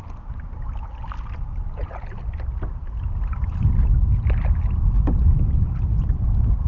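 Double-bladed kayak paddle stroking the water, the blades dipping and dripping, under a low wind rumble on the microphone that gets louder about halfway through.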